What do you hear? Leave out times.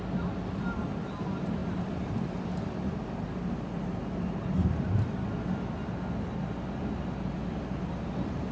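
Steady cabin noise of a small petrol car driving slowly on a wet road in the rain: a low engine rumble with tyre and rain hiss.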